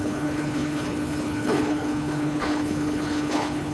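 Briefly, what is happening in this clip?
Woodmaster CNC router running, its spindle cutting a wooden panel under the dust-extraction hood.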